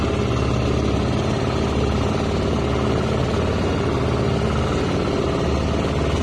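A motorized outrigger boat's engine running steadily at an even pitch, with no change in speed.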